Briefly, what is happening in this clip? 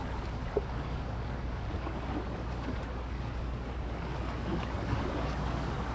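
Wind blowing on the microphone: a steady rushing noise with a low rumble that comes and goes in gusts.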